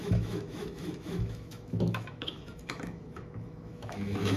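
Clicks and knocks of parts being handled on an opened-up overlock sewing machine, then about four seconds in its electric motor starts and runs steadily with a low hum.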